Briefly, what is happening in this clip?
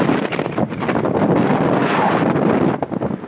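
Wind buffeting the microphone of a camera carried on a moving motorcycle taxi, mixed with the motorcycle's running and road traffic.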